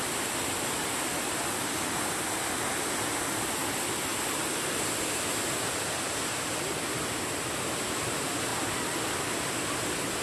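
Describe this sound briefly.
Waterfall pouring over rocks into a rocky stream: a steady, even rush of falling water.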